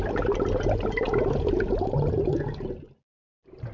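Bubbling, gurgling water, like air bubbles rising underwater. It cuts out suddenly for about half a second just after three seconds, then carries on.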